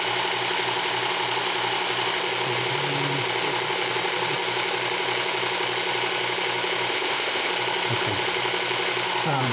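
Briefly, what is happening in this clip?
Work Sharp belt knife sharpener with its blade grinding attachment and a coarse 120-grit belt, grinding steel off a knife blade to reshape a tanto transition into a drop-point belly: a steady hiss of steel on the belt over the motor's hum.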